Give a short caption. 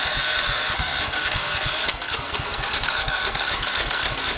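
A few sharp clicks.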